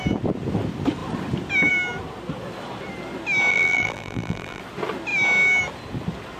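Cats meowing: three long, high, even-pitched meows about one and a half, three and a half and five seconds in, with fainter short mews near the start, over scattered low thumps.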